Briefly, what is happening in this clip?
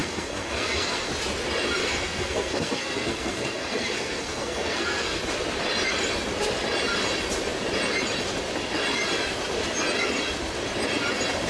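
Loaded coal hopper cars of a long freight train rolling past close by: a steady rumble of steel wheels on rail with a regular clickety-clack from the wheel sets.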